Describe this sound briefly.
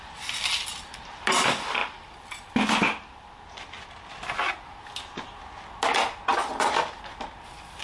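Coarse granular bonsai soil mix being scooped and poured into a bonsai pot: a gritty rattle of granules in a series of pours, with several sharp knocks between them.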